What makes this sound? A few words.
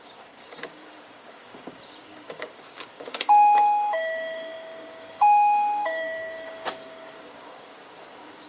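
doorbell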